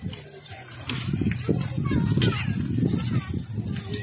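Indistinct voices, getting louder about a second in, with a few short high chirp-like sounds around the middle.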